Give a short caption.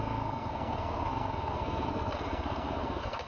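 KTM enduro motorcycle engine running steadily at low trail speed.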